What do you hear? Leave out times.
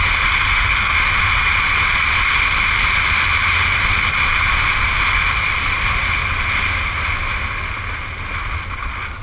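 Skis sliding over snow: a continuous hiss that swells and eases with the turns, over low wind rumble on the microphone.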